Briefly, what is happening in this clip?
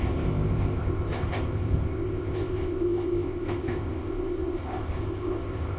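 Hankyu electric train running along the line, heard from the driver's cab: a steady rumble with a hum that slowly rises in pitch as it picks up speed, and wheels clicking over rail joints now and then.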